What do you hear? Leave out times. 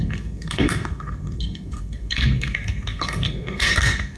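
Small plastic Silverlit Robocar Poli mini transforming toy (the Amber ambulance) handled and transformed by hand: irregular plastic clicks and snaps as parts are folded and locked into place.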